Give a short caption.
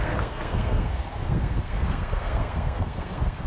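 Wind buffeting the microphone in a steady low rumble, with waves washing against shoreline rocks.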